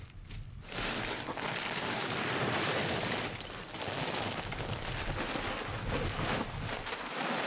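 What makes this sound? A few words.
sack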